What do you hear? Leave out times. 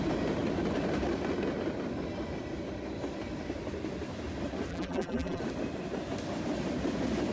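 Cars of a mixed freight train (gondolas, covered hoppers and tank cars) rolling past close by: a continuous rumble and clatter of steel wheels on the rails that swells and eases as the cars go by.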